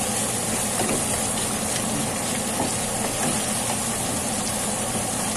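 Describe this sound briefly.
Chicken in ginger and soy sauce sizzling in a wok over a lit burner.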